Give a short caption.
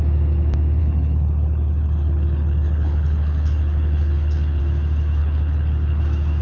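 Fast passenger ferry's engines running with a steady, deep rumble, heard from the open deck as the ship manoeuvres in harbour, with a faint pulsing hum above it.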